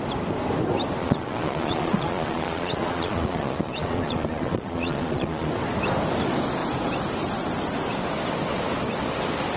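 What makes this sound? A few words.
gull chick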